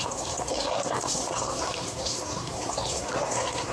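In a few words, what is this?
simmering pot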